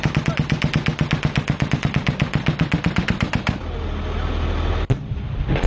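Machine gun firing one long sustained burst at about ten rounds a second, which stops about three and a half seconds in. A low steady rumble follows, with a single sharp crack about a second and a half later.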